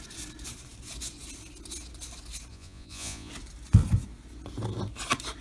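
Cardboard trading cards being flipped through by hand, the card stock sliding and flicking against itself in soft, quick scrapes. A dull thump about three and a half seconds in, followed by a few lighter knocks.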